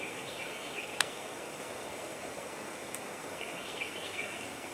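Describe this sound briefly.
Outdoor woodland ambience: a steady background hiss with three short bursts of quick, high chirping notes from a small bird, and a few faint clicks.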